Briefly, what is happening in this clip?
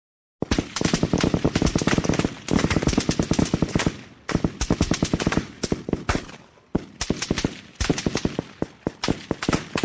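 AK-47 assault rifle firing on full automatic.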